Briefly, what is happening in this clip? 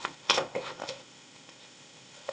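Rubber bands being stretched onto the plastic pins of a Rainbow Loom by hand.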